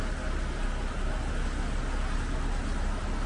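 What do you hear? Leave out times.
City traffic with buses: a steady rumble of engines.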